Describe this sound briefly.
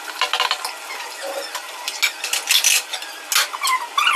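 Steel kitchen utensils clattering: pots, pans and spoons handled and set down at a gas stove, in irregular sharp clinks and knocks.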